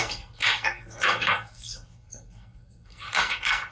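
Water splashing in a plastic washbasin in a few short bursts as baby monkeys are washed by hand.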